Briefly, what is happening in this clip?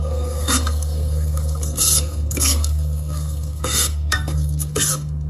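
Metal spoon stirring cooked dal and melting jaggery in an open pressure cooker, scraping and knocking against the pot's sides in irregular strokes.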